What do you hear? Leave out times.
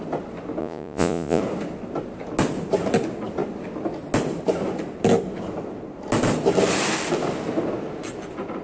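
Fireworks display.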